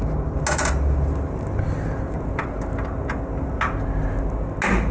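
Screwdriver clicking on the mounting screws and metal bracket of the tape library's rail drive motor as it is unscrewed: a quick rattle of clicks about a second in, then single sharp clicks spaced about a second apart, the loudest near the end.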